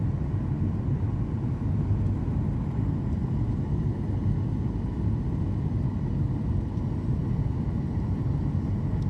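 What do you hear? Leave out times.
Cabin noise inside a Boeing 737-800 airliner: a steady low rumble of the jet's engines and airflow, unchanging throughout.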